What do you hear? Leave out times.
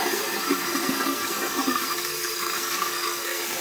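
Flexible-shaft drain cleaning machine running, its spinning cable scouring hardened epoxy out of a floor drain pipe.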